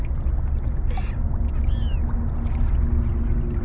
porto di Palermo (Romanlux) 6/2/10 h 10,30
mare tranquillo con gabbiani e nave che parte. (EDIROL R-09hr)